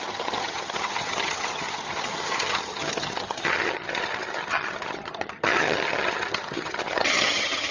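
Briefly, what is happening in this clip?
Dry cereal pieces poured from plastic bags into plastic storage bins: a continuous rattling rush of small pieces hitting hard plastic.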